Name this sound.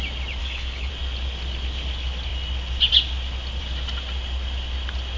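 bird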